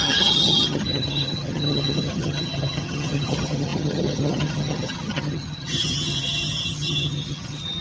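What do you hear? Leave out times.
Busy city road traffic heard from a moving vehicle.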